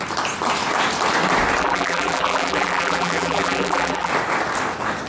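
Audience applauding, building quickly and dying away near the end.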